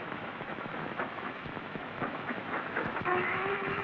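Steam locomotive, an LMS Coronation-class Pacific, at rest: a steady hiss of steam with scattered clanks and knocks, joined about three seconds in by a steady pitched tone.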